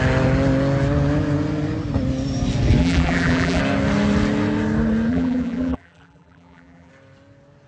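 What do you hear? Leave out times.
Ginetta GT4 SuperCup race cars accelerating past, their engines rising in pitch through the gears again and again, recorded on a phone's microphone.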